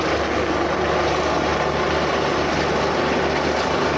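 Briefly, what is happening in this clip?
Helicopter hovering, its rotor beating steadily and evenly.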